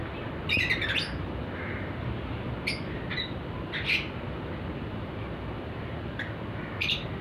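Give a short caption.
Lovebirds calling with short, shrill chirps at irregular intervals, now and then in quick runs of several calls.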